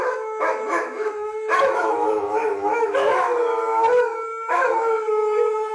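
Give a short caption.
Sighthound-type dogs howling in long, wavering calls that overlap, breaking off briefly a few times before starting up again.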